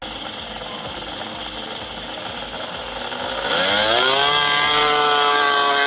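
Yamaha snowmobile engine opening up to full throttle from the start line about three seconds in, its pitch rising quickly and then holding high as the sled accelerates away.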